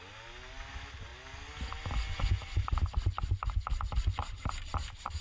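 Hand pruning saw cutting through a small ash branch: a few slower strokes with rising squeals from the blade, then fast, even strokes from about one and a half seconds in.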